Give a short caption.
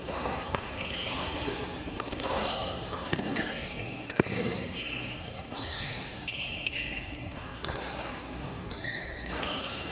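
Badminton rally: athletic shoes squeaking in short, high chirps on the court mat as the players move.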